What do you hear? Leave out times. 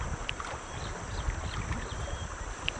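River water rushing over shallow rapids, a steady hiss with a fluctuating low rumble, with many scattered short sharp ticks throughout.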